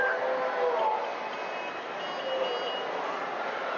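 Indoor play-area babble: overlapping children's and adults' voices with no clear words, with a child's high squeal sliding down in pitch right at the start.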